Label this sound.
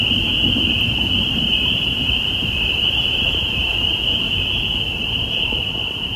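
frog chorus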